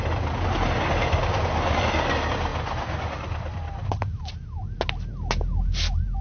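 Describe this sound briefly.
Police siren over a steady low rumble.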